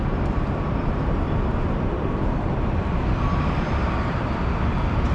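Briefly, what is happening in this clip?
Steady city street ambience: continuous low traffic rumble from passing and idling vehicles, with faint voices of passersby.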